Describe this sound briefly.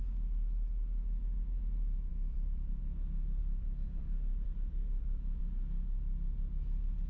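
Alpine A110's mid-mounted 1.8-litre turbocharged four-cylinder running steadily at low revs, heard from inside the cabin.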